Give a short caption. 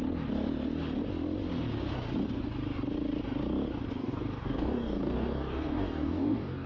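Husqvarna enduro motorcycle engine running under load on a rough trail, its revs rising and falling with the throttle.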